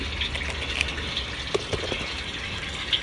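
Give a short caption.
Small waves lapping and sloshing against a small boat's hull, over a steady low rumble.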